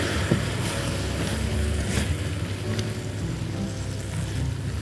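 Shawarma meat sizzling as it fries in a pan and is stirred, with a few faint utensil clicks against the pan. The sizzle is strongest at the start and settles to a steadier, softer hiss.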